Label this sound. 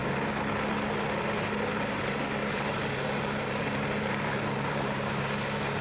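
helicopter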